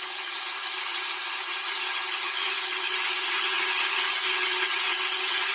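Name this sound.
router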